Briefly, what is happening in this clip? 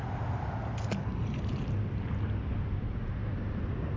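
Steady low outdoor rumble.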